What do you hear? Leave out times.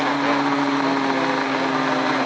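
Two-stroke 250cc motocross bikes revving and running through mud, their engine notes rising and falling.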